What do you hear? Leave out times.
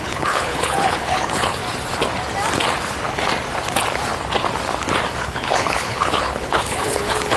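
Footsteps crunching on a leaf-strewn dirt trail, with faint distant voices.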